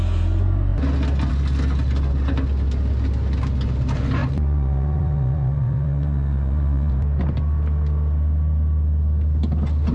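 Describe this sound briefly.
Bobcat 743 skid-steer loader's engine running steadily, its note stepping up and down a few times as it digs, with scattered knocks and scrapes from the bucket working the dirt.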